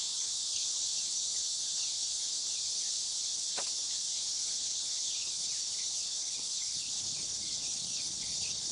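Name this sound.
gunshot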